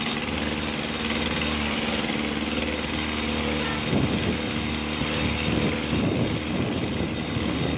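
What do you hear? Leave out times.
A small motorboat's engine running steadily under way, over a constant rush of water and wind.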